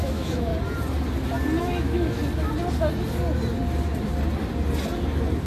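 Background chatter of several people's voices, none close or clear, over a steady low rumble.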